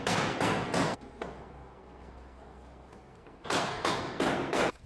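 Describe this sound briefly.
Hands working electrical cable into a plastic outlet box: bunches of rustling, scraping and sharp clicks with quiet gaps between.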